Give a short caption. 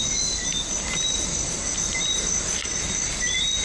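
Night rainforest insect chorus: a steady high-pitched trill.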